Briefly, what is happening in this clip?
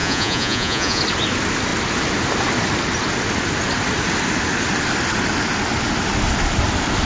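River water rushing steadily over a weir and through the shallow rapids below it, a constant even rush.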